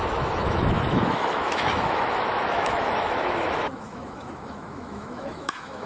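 Steady background noise that drops sharply about four seconds in, then a single sharp crack of a baseball bat hitting a pitched ball near the end.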